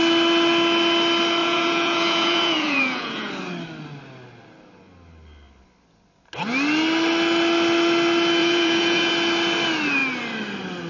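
An 18-volt cordless vacuum cleaner switched on twice, each time for about three seconds. Its motor whines up to a steady pitch at once, then spins down with a falling whine after release. The short bursts suck insect larvae off potato leaves.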